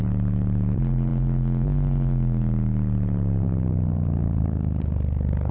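Crescendo Audio Contralto subwoofers playing a bass demo, heard inside the vehicle's cabin: deep held bass notes that step to new pitches, then one long falling bass sweep.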